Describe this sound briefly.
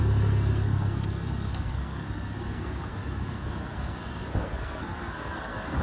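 Outdoor roadside background noise.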